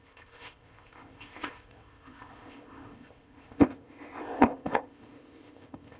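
Knocks and bumps from a cupboard and fuse box being handled, a few scattered light taps with two louder knocks about three and a half and four and a half seconds in, the second followed by a short clatter.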